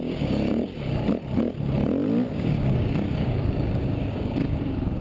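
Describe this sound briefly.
KTM enduro dirt bike engine running under load and revving up and down as the bike is ridden over rough trail.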